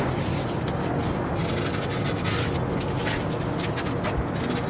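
Fingers rubbing along a self-adhesive velcro strap to press it onto a window frame: a soft, steady rubbing.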